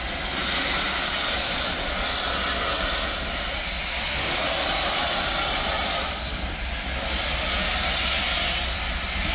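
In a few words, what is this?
steam locomotive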